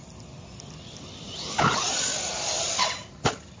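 JLB Cheetah RC car's brushless electric motor and drivetrain whining as it accelerates hard across grass, about two seconds in and for just over a second, the pitch rising and then holding. A single sharp knock follows shortly after.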